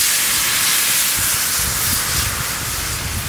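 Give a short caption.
Sizzling in a skillet over a crackling campfire.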